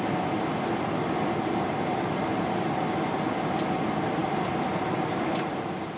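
Airliner cabin noise in flight: a steady roar with an even hum running through it, fading out near the end.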